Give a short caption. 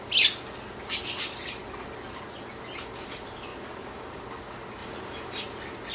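Budgerigars giving short, sharp chirps and squawks.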